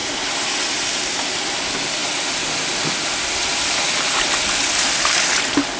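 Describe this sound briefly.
Sliced meat sizzling in oil in a large steel wok, stirred and scraped with a metal ladle that clanks now and then.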